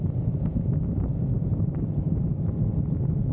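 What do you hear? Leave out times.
Wind rushing over the camera's microphone on a moving motorcycle, with the bike's engine running underneath as a steady low drone.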